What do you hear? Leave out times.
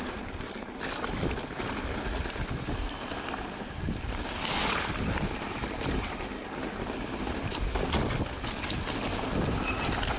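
Wind buffeting the camera microphone on a mountain bike riding a trail, with the rumble of tyres over rough ground and frequent knocks and rattles from the bike.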